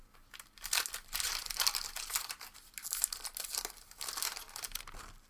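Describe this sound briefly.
Foil trading-card pack wrappers being torn open and crinkled by hand, in irregular bursts of rustling with short pauses between.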